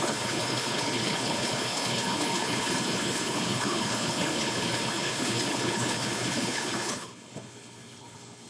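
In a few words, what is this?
ice shaver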